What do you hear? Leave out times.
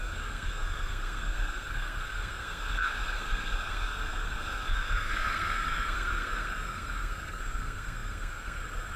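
Wind rumbling on a head-mounted action camera's microphone over open water, with a steady faint high hum underneath.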